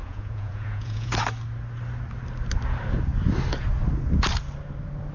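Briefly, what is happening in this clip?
Airsoft rifle firing a short full-auto burst of about eight rapid shots.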